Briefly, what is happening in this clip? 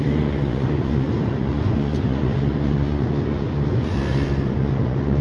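Freight train of tank cars rolling over a steel railroad bridge: a steady low rumble that keeps an even level throughout.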